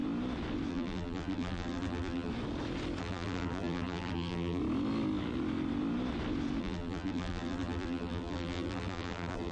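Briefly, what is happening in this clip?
Dirt bike engines running, a steady engine note that swells and eases a little with the throttle.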